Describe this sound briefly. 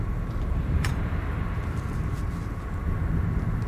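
Machine-shop noise.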